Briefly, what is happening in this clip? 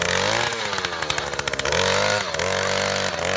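Oshima 2PS earth auger's 54 cc two-stroke engine running hard as the auger bores into soil.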